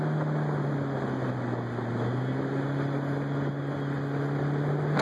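Outboard jet motor running steadily under way with water and hull noise around it. Its pitch dips slightly about two seconds in and then rises again. Near the end a sharp knock comes, and the engine note drops away right after it.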